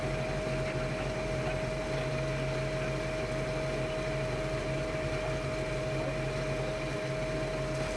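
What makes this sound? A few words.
welding machine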